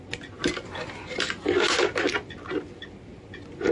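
Light handling noise: scattered small clicks and rustles as wires are pushed into a clear plastic jar by hand.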